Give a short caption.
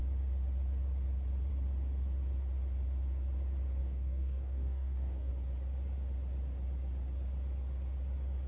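1960 Ford Thunderbird's 352 cubic-inch (5.8 L) V8 idling steadily with a deep, even low rumble.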